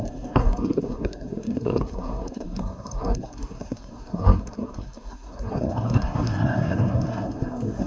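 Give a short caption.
Underwater sound.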